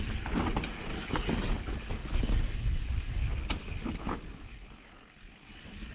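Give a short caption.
Vitus Mythique 29 mountain bike ridden over a wet, rooty trail.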